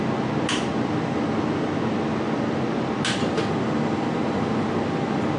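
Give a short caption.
Steady fan-like whirring hum, with a few sharp clicks.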